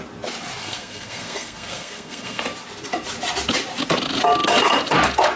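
Sponge brush dabbing in a small glass bowl of foamy solution and knocking against the glass, with soft handling rustle and a quick run of clinks and knocks a little before the end.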